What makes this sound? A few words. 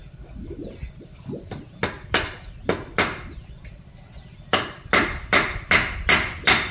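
hammer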